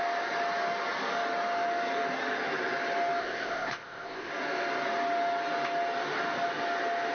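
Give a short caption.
Electric leaf blower running steadily at full speed.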